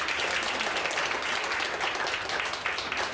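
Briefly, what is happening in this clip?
Small crowd applauding.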